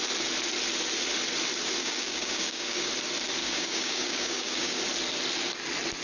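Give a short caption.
Dry-aged Aberdeen Angus ribeye steak searing in hot fat in an enamelled cast-iron skillet: a steady sizzle with frequent small crackling pops.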